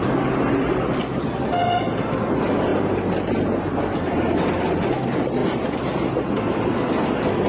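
A 110 cc motorcycle riding in traffic: steady engine and wind noise, with one short vehicle horn toot about one and a half seconds in.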